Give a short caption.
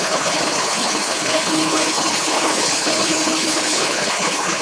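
Kobelco SK200 hydraulic excavator's diesel engine and hydraulics running steadily under load while it digs, a continuous whirring drone with a faint hum that wavers in and out.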